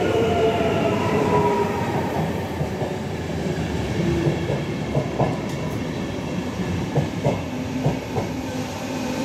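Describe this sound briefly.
A RegioJet passenger train, hauled by an electric locomotive, rolls past the platform as it pulls in. The wheels rumble and clatter.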